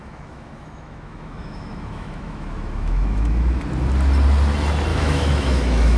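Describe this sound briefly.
City street traffic.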